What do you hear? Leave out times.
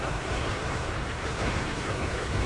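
Steady wash of shore water lapping on a gravel beach, with a constant low rumble underneath.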